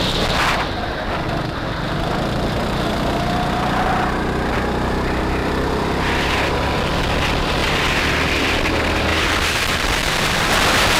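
Go-kart engine running hard, heard from on board with heavy wind noise on the microphone. About a second in it eases off, then its pitch climbs steadily as the kart accelerates again.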